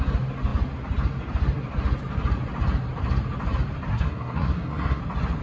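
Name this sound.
tractor engine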